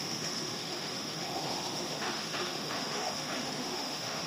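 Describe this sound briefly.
Insects chirring in the trees: a steady, high-pitched pulsing trill that repeats evenly throughout.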